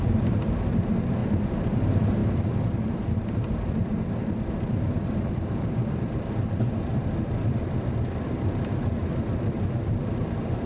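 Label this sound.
airliner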